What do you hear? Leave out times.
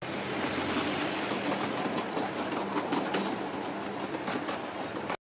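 Miniature railway train running along the track, wheels clicking over the rail joints over a steady low hum.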